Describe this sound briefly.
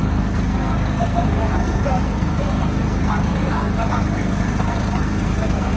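A small engine running steadily with a low hum, with faint indistinct voices behind it.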